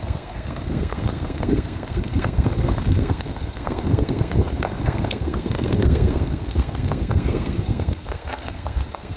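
Wind buffeting the microphone: an uneven low rumble that swells and eases in gusts, with scattered light ticks over it.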